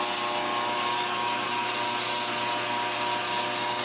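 Metal lathe running at a steady speed, a constant drone with several fixed tones, turning a brass plug in its chuck while it is being tapped.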